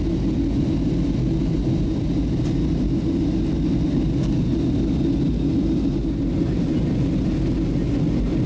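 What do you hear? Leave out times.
Cabin noise inside a Boeing 737-700 during descent: a steady low rumble of the CFM56 engines and airflow over the fuselage, heard from a window seat by the wing.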